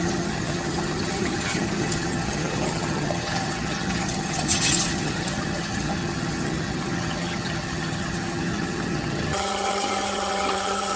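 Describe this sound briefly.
Chicken strips sizzling and bubbling in hot frying oil as they are lifted out with tongs, over a steady low hum.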